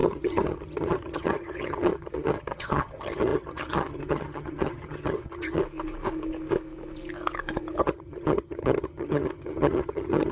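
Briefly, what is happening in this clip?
Close-up crunching of frozen ice rings being bitten and chewed, a dense, irregular run of sharp cracks and grinding crunches that carries on throughout.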